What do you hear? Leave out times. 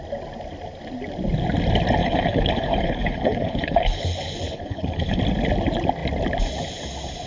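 Scuba diver breathing through a regulator underwater.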